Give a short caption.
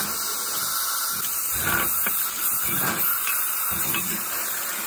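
Power-driven counterbore cutter running in the liner counterbore of a Caterpillar 3406 block, taking the final 10-thousandths cut: a steady hissing machine run with faint, rapidly repeating ticks.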